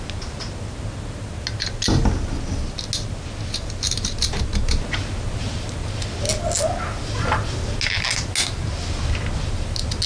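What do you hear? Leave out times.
Hands fitting plastic gears and small bolts onto an aluminium robot chassis: scattered clicks, taps and light scrapes of the parts, with a few sharper knocks.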